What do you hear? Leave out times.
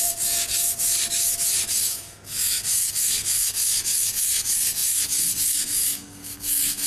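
Japanese kitchen knife blade rubbed on a wet coarse #120 whetstone.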